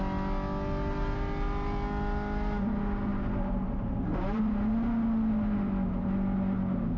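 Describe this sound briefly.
Race car's four-cylinder 4A-GE engine heard from inside the stripped cabin, pulling hard on track. Its pitch climbs and falls several times as it is shifted through the gears and braked for corners.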